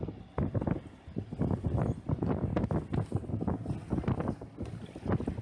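Wind buffeting the microphone in quick, irregular gusts aboard a sailboat under way.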